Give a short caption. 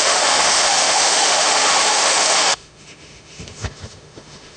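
Clicks and knocks of a piece being handled.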